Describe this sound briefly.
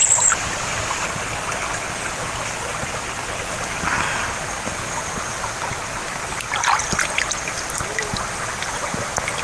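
Steady trickling of a stream.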